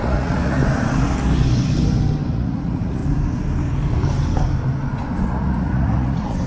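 City street traffic: cars driving past on the road beside the pavement, a steady low rumble with swells of tyre and engine noise as vehicles go by.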